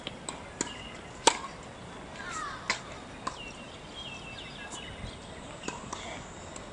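Scattered sharp knocks of tennis balls on racket strings or the hard court, a few seconds apart, the loudest about one and a half seconds in. Small birds chirp in the background.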